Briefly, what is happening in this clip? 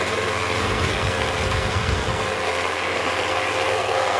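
Small battery-powered DC motors of a toy plane spinning plastic propellers.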